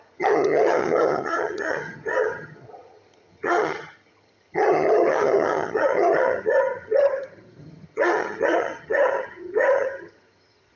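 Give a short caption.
Shelter kennel dogs barking in rapid runs of several barks each, with short pauses between runs.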